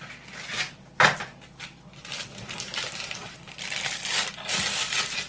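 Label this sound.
plastic crinkling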